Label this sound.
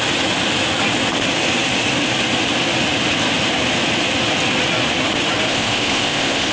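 rain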